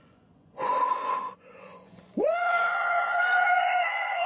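A man's excited yelling: a short loud cry about a second in, then a long, high whooping scream of joy that sweeps up in pitch and holds steady.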